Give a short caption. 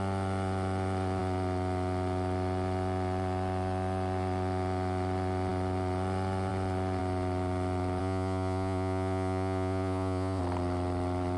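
An engine running steadily, close to the microphone.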